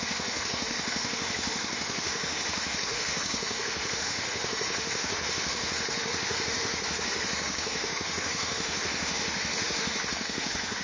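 Small petrol engine of a green compactor running hard and steadily with a fast, even pounding rhythm; it cuts off suddenly near the end.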